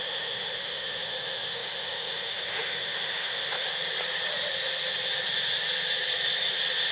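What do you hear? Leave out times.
Steady chorus of forest insects.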